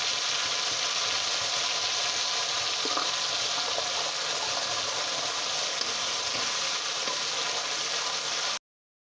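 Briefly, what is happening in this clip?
Ground onion-tomato paste sizzling steadily in hot oil in a kadhai as it is poured in and stirred with a steel ladle.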